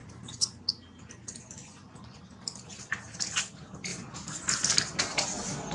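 Long-tailed macaque biting and chewing kernels off a cob of corn: faint, irregular crunches and clicks, thickest a little past the middle.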